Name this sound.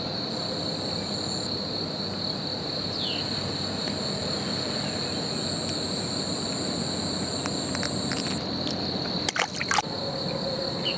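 insects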